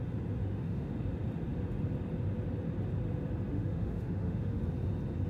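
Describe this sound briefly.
Jet airliner cabin noise on final approach, heard from a window seat over the wing: a steady rumble of engines and airflow with a thin, even hum running through it.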